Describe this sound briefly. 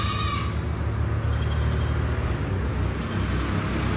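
A low engine drone that grows steadily louder.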